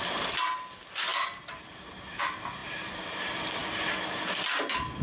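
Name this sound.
metal clank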